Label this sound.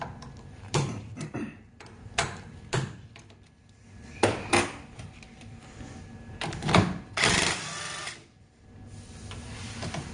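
cordless drill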